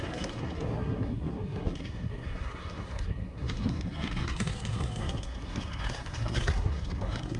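Wind buffeting an action camera's microphone as a downhill mountain bike rides fast down a dirt and gravel trail. Tyre noise runs underneath, with scattered knocks and rattles from the bike over bumps.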